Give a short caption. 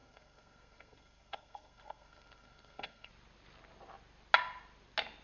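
Metal parts clinking and knocking as a brake pedal, its sleeve and bushing are fitted by hand into a pedal box housing: scattered light clicks and clinks, some ringing briefly.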